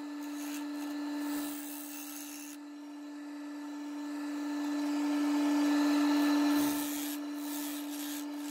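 Wood lathe running with a steady hum, and a bowl gouge rubbing and scraping on the spinning maple blank as it cuts.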